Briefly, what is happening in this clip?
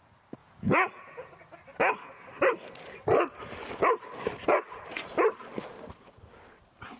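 Dog barking playfully.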